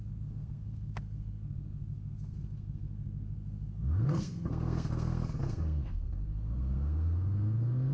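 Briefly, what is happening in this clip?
Dodge Challenger SRT Hellcat's supercharged V8 running at idle.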